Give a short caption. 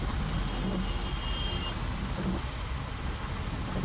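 Heavy rain beating on a car's roof and windscreen, heard from inside the moving car, over the car's engine and tyres on a waterlogged road.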